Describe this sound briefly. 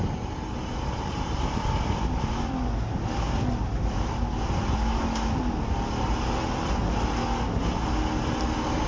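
A dirt-track stock car's engine running hard at racing speed, heard from inside the roll-caged cockpit as a loud, steady rumble with road and wind noise.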